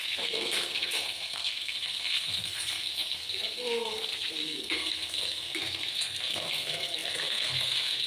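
Fish frying in hot oil in an aluminium wok, a steady sizzle with light crackling; near the end a spatula goes in to turn the fish.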